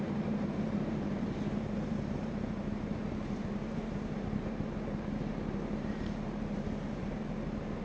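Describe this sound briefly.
A ferry's engines droning steadily, a low hum under an even wash of wind and water noise.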